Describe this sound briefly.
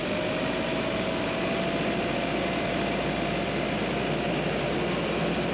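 Car driving steadily along a narrow lane: a continuous rush of engine and tyre noise with a faint engine hum.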